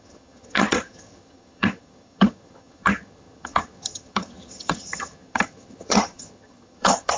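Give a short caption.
Silicone pop-it fidget toy shaped like a pineapple, its bubbles pressed in one after another with the fingers.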